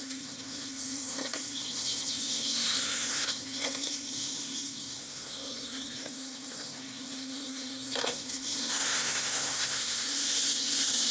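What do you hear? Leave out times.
Airbrush spraying paint onto a fishing lure: a hiss of air that swells and eases in stretches, over the steady hum of a small air compressor.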